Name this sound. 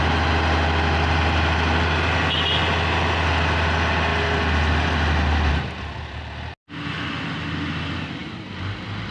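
motor grader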